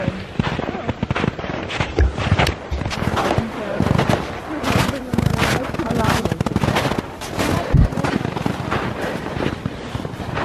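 Footsteps crunching through snow in an uneven run of crackling steps, with a few louder knocks along the way.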